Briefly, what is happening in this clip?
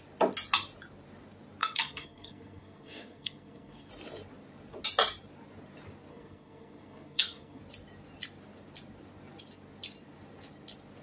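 Eating sounds: a metal spoon clinking now and then against a ceramic soup bowl, among many small clicks of chewing.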